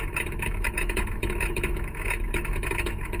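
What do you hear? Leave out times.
Boat engine running steadily while the boat is under way, mixed with a rush of wind and water.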